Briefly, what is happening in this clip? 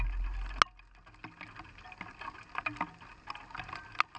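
Rain hitting the windshield and body of a parked vehicle: a dense, irregular run of sharp ticks over a faint hiss.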